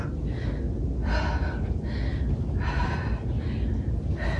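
A woman breathing hard from exertion during a strength-training set, with a breath about every second.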